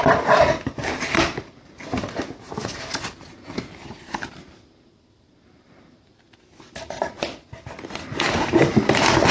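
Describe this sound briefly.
A cardboard shipping box and its paper contents being opened and handled by hand: cardboard flaps, tape and paper flyers crinkling and rustling in irregular bursts, with a few sharp clicks.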